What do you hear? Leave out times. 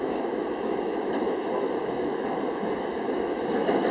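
An R68-series New York City subway train pulling into the station on steel rails.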